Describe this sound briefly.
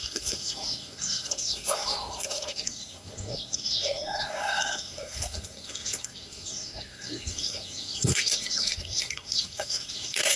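A handheld stapler snapping staples through folded banana leaves.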